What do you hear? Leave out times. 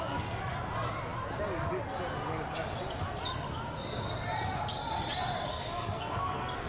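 Voices of players and spectators chattering in a large gym hall, with basketballs bouncing on the court throughout as short sharp knocks.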